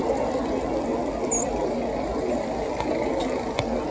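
Steady hum of city traffic and engines, with a few faint ticks about three seconds in.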